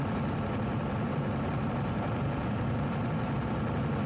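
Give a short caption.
Scania R580 truck's V8 diesel engine running steadily, loud and close.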